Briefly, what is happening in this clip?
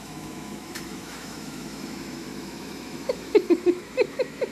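Roborock S6 robot vacuum running on carpet, a steady even whir.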